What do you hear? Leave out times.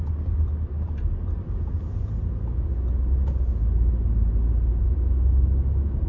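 Cabin sound of a 2022 Audi Q5 with a 2.0-litre turbocharged engine, driving off: a steady low engine and road rumble that grows gradually louder as the car picks up speed, with a few faint clicks.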